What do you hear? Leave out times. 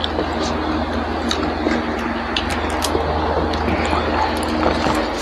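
Close-up eating sounds: chewing and small mouth smacks, with fingers mixing rice on plates, as many scattered soft clicks over a steady low hum.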